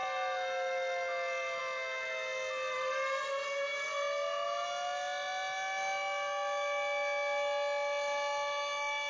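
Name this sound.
siren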